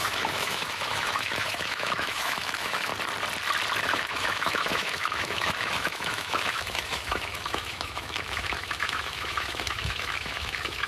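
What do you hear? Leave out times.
Goose pieces frying in hot oil in a large steel frying disc.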